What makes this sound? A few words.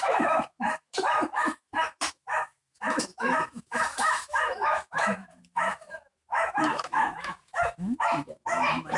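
dog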